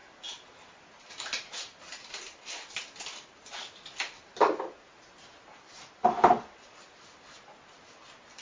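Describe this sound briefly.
Scissors cutting a small strip of cardboard.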